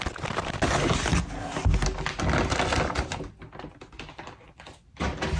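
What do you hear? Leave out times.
Shipping box being opened by hand: packing tape tearing and packing material crinkling and rustling in irregular bursts.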